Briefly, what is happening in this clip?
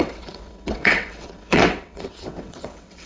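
Plastic panels of a plastic locker cabinet being handled and snapped into the frame: a string of hollow knocks and clicks.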